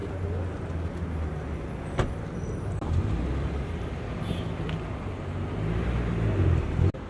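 Car engine running steadily close by, with one sharp clunk about two seconds in as the car door shuts. The engine grows louder near the end, then the sound cuts off suddenly.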